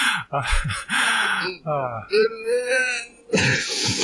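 Human vocal sounds: a few hesitant 'uh's and a sharp breath, then a longer wavering voiced sound in the middle of laughter.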